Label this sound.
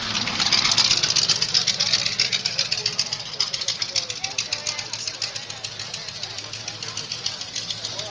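racing car engine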